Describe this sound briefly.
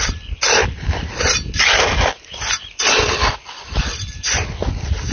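A hand trowel scraping and digging into dry, sandy, gravelly soil around a grass tuft, in repeated short, irregular scraping strokes.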